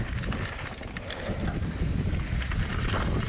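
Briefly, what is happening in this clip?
Mountain bike riding along a dirt trail: tyres rolling over dirt and rocks, with frequent short rattles and clicks from the bike and wind rushing over the microphone.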